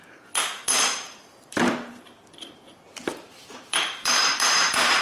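Brass hammer striking the axle nut on the end of a CV axle shaft, driving the CV joint onto the shaft until its retaining clip snaps in. A few separate metallic blows, each with a short ring, then a quick run of about four blows a second near the end.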